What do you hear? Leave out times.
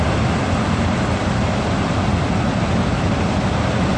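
Steady rumbling background noise, strongest in the low end, with no distinct events.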